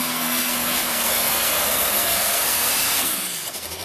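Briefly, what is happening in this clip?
Case IH Light Pro pulling tractor's turbocharged diesel engine at full throttle, dragging the weight-transfer sled, with a high whine above the engine note.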